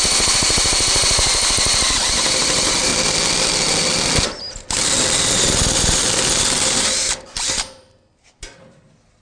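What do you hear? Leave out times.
Power drill with a one-inch hole saw cutting through the steel wall of an offset smoker.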